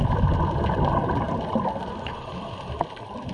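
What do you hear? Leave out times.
Scuba diver's regulator underwater.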